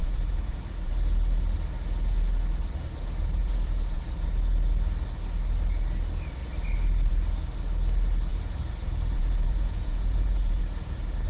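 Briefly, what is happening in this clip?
Diesel multiple unit's underfloor engines idling at the platform.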